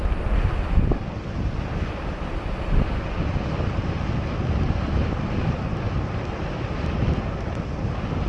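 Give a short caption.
Wind buffeting the microphone of an action camera on a moving car, a rough low rumble, over the steady hiss of tyres on the wet road.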